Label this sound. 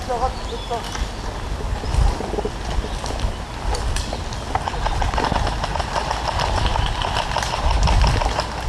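voices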